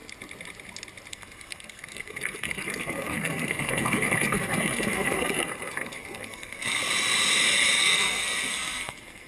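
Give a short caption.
Scuba diver breathing through a regulator underwater.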